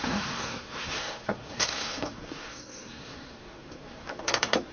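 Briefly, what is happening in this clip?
Gloved hands handling a shower head and its coiled hose on a car's rear door.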